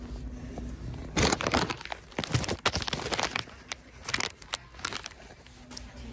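Rustling and crinkling handling noise from the phone rubbing against a quilted nylon puffer jacket, an irregular run of scratchy strokes starting about one and a half seconds in and dying away near the end.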